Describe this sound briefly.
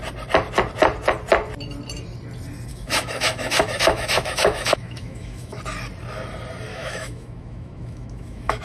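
Chef's knife chopping food on a bamboo cutting board in bursts of quick strikes.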